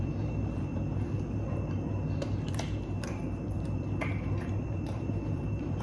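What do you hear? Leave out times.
Close-up chewing and biting of seaweed-wrapped rice rolls, with scattered wet mouth clicks and smacks over a steady low hum.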